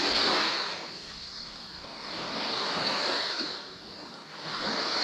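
Small waves washing up on a sandy shore: a hissing wash that swells and fades three times, roughly every two and a half seconds.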